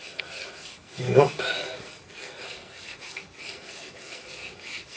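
Dovo straight razor blade stroked back and forth on the wet 8000-grit side of a water-soaked whetstone: a steady run of soft scraping rubs, one with each pass.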